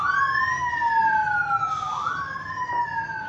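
A siren wailing, each cycle rising quickly and falling slowly, about every two seconds, fading as it goes.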